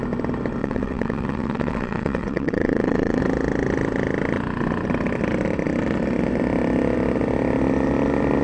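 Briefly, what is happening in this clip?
Two-stroke Yamaha RX-King motorcycle engine heard from the rider's seat while riding.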